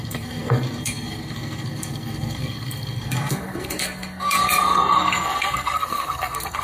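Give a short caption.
Cuisinart single-serve coffee maker brewing: a steady low hum with a few clicks.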